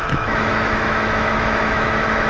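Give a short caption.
Steady machine hum over a wash of noise, with a few faint steady tones.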